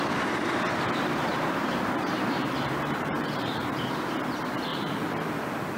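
Street ambience: a steady hiss of traffic that slowly fades, with faint bird chirps over it.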